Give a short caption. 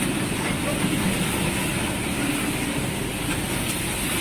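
Steady rumbling background noise with a low hum and a hiss, holding at about the same level throughout, with no speech.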